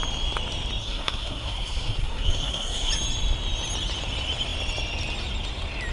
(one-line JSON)
{"title": "United States Minor Outlying Islands - Laysan albatross soundscape ...", "date": "2012-03-13 04:06:00", "description": "Laysan albatross soundscape ... Sand Island ... Midway Atoll ... laysan albatross calls and bill clapperings ... Bonin petrel calls ... open lavaliers ... background noise ... warm with a slight breeze ...", "latitude": "28.22", "longitude": "-177.38", "altitude": "9", "timezone": "Pacific/Midway"}